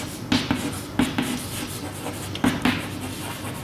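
Chalk writing on a blackboard: faint scratching strokes, with several sharp taps as the chalk strikes the board.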